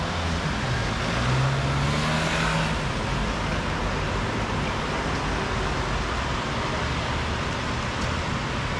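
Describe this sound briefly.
City street traffic: motor vehicle engines running close by.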